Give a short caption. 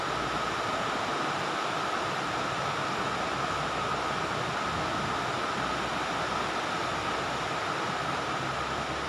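Steady rain falling on tree and shrub leaves, an even hiss with a steady tone held underneath.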